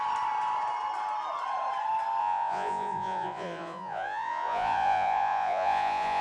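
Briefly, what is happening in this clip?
A crowd cheering and screaming, with many high-pitched whoops and shrieks held for long stretches.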